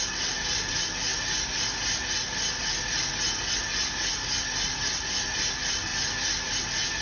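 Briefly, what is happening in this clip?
Aillio Bullet R1 V2 drum coffee roaster running, coffee beans tumbling and swishing in the rotating drum with the fan running, a steady, evenly pulsing rustle. The beans are early in the roast, still drying with no cracking yet.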